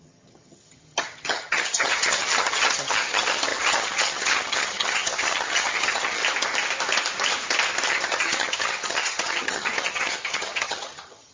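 The last held keyboard chord dies away. An audience then starts applauding about half a second in, a dense steady clapping that fades out near the end.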